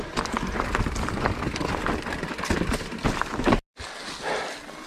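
Electric mountain bike ridden over a rough trail: tyres crunching over stones and the bike rattling, with a low rumble underneath. Just under four seconds in the sound cuts off and comes back quieter, as tyres roll over a trail of dry fallen leaves.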